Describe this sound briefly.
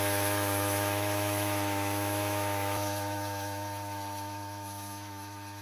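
Backpack power duster's two-stroke engine running at high throttle, blowing fertilizer out through its long discharge tube.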